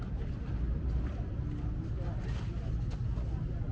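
Busy market ambience: a steady low rumble under faint, indistinct voices of the crowd, with a few light knocks.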